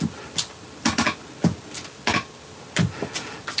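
Clear acrylic stamp block tapped on an ink pad and pressed onto cardstock: a string of light clicks and taps, about eight of them at uneven intervals.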